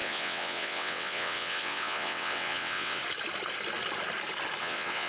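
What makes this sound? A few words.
waterfall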